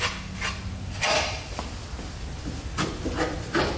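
Brief rubbing and rustling noises from hands and clothing against a car body, several short strokes, the loudest about a second in and two more near the end.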